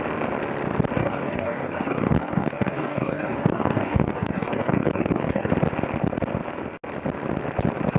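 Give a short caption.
Off-road motorcycle engine running under way, heard on board, as a dense, steady crackling noise.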